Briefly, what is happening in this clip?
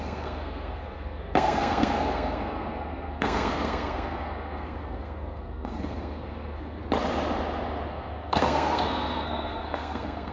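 Badminton rally.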